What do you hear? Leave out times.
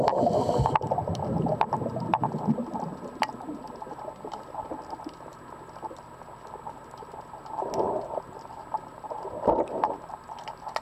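Muffled underwater sound through the camera housing.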